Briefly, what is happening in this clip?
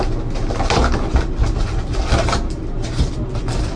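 Cardboard card box and foil trading-card packs being handled and torn open: scattered crinkles, rustles and sharp rips.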